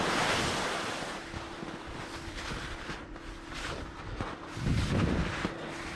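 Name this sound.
snow sliding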